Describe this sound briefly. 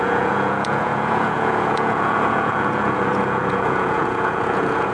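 ATV engine running under way, its pitch dipping and rising as the throttle changes, with a few brief sharp ticks scattered through.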